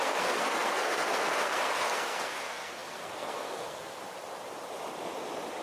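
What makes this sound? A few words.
sea waves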